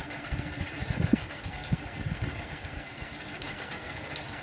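Peso coins clinking a few times as they are picked up and stacked by hand, over a steady low rumbling hum.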